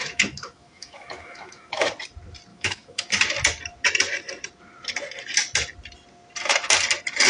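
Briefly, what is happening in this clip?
Irregular clicks, taps and short scrapes of a small toy brake van being handled and its parts fitted back together on a tabletop, coming in bursts.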